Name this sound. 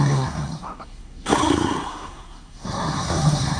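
croaking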